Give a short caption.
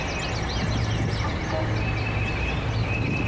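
Wild songbirds singing.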